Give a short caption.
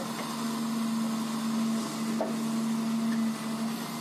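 Hydraulic excavator's diesel engine running with a steady drone under load as its bucket drags a stripped excavator undercarriage across the dirt.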